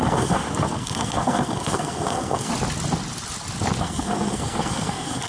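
Wind buffeting the microphone of a camera carried on a moving bicycle, a low uneven rumble, with a few sharp ticks or rattles.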